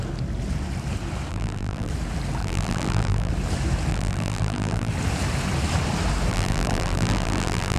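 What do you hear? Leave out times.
Steady wind buffeting the microphone over the sound of waves on open water.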